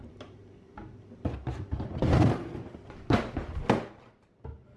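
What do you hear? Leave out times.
Irregular knocks, clunks and thuds of household items being handled and set down in a kitchen, with a few louder bangs among quieter handling noise.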